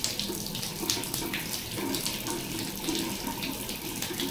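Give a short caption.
Shower water running steadily from an overhead head, splashing onto an outstretched hand and the tiled floor by the drain. The water is still running cold, which the owner puts down to a faulty mixing cartridge.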